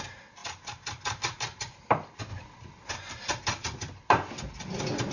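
Kitchen knife chopping ginger finely on a cutting board: quick runs of sharp taps, several a second, with a short pause about halfway through.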